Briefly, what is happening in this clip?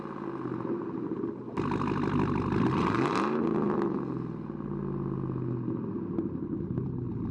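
Straight-piped GMC Sierra pickup exhaust, no muffler but catalytic converters kept, idling warm and pretty loud.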